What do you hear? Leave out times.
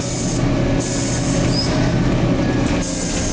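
Cabin sound of a Neoplan/ELBO N4007 city bus on the move: its engine and drivetrain run steadily, their pitch shifting slowly as the bus changes speed.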